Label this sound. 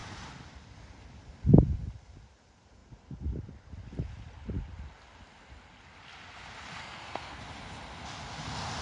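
wind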